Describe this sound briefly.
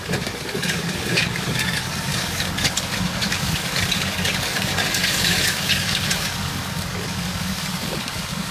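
Farm tractor engine running steadily under load as it pulls a disc harrow over dry ground, with frequent clanks and rattles from the harrow.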